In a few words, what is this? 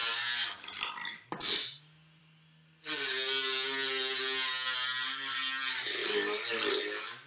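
buzzing object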